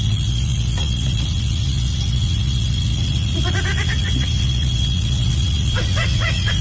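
Pneumatic jackhammer breaking concrete, running loud and unbroken with a thin steady high tone through it.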